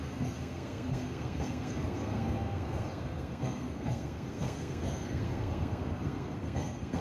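Folding-door Chu-Kuang Express passenger coaches rolling past close by as the train pulls out of the station: a steady rumble of wheels on rail, with clicks over rail joints and several brief high wheel squeals.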